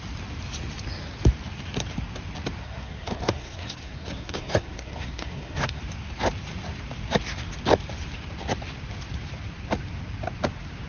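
A knife paring and slicing the firm stem of a porcini mushroom, trimming it to check for worms: short, crisp cuts at irregular intervals, starting about one and a half seconds in.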